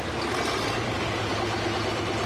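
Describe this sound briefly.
International Harvester 1466 Turbo tractor's turbocharged diesel engine running hard under load while pulling a weight-transfer sled, its pitch rising and falling.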